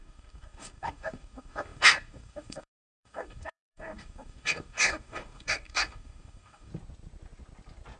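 A litter of three-week-old American Staffordshire terrier puppies giving short, high squeaks and yips, scattered and overlapping, the loudest about one and a half seconds in. The sound cuts out completely for about a second near the middle.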